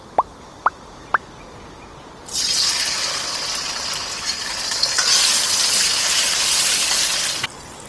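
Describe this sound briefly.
Kitchen sounds.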